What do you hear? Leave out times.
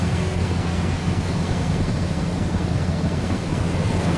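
Airbus A319 twin-engine jet airliner at takeoff power through its takeoff roll and climb-out: a steady jet roar with a low drone underneath and a few brief swells. Wind buffets the microphone.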